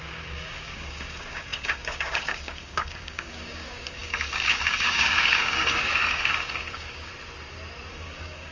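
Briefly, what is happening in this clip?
CAT 320E excavator's diesel engine running under load.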